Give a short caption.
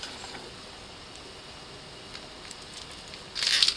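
Chef's knife chopping red leaf lettuce on a plastic cutting board.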